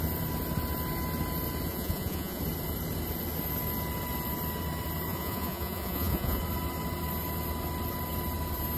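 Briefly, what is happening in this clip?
Coast Guard helicopter's engines and rotor heard from inside the cabin through the open door: a loud, steady drone with a constant high whine.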